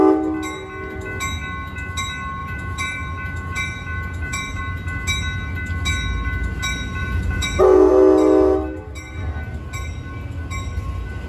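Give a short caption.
Amtrak San Joaquins passenger train rolling through the station with a low rumble of wheels on rail and its bell ringing steadily.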